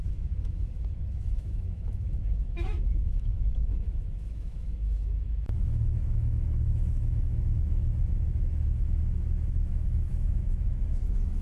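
Steady low rumble of an A/C sleeper coach bus heard from inside the cabin, engine and road noise of the bus on the move. A short horn toot sounds about two and a half seconds in, and there is a single click a few seconds later.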